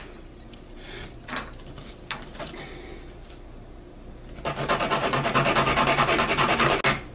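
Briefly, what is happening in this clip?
Turkey wing bone tube rubbed rapidly back and forth on sandpaper to smooth its cut edges.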